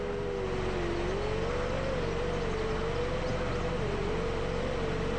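A 4-inch Newbeedrone Whirligig FPV quadcopter's brushless motors whining in flight, one steady tone whose pitch wavers up and down as the throttle changes.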